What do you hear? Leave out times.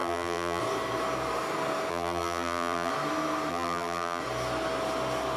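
Raycop UV bedding vacuum cleaner switched on: short beeps.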